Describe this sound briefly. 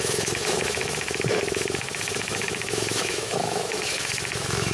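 Tonkinese cat purring steadily while being stroked and held, a content purr with fast, even pulsing.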